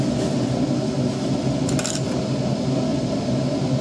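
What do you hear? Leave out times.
A metal paint tin being handled and set down.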